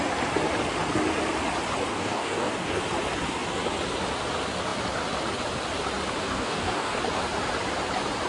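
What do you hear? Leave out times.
Running water of a small stream, a steady rushing.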